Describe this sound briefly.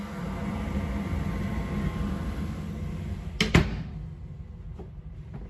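Lennox furnace running with a steady hum.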